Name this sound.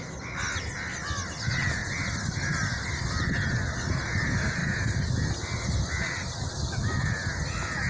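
bird flock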